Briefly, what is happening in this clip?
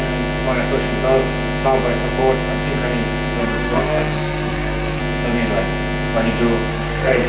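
Steady electrical mains hum from the microphone and sound system, with a faint, distant voice speaking off-microphone, like an audience member asking a question.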